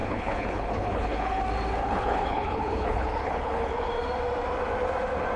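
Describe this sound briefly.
Vancouver SkyTrain car running along its elevated guideway, heard from inside the car: a steady low rumble of the wheels on the rails under the whine of its linear induction motors, which rises slowly in pitch.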